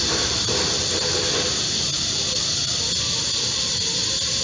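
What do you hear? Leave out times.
Steady high hiss.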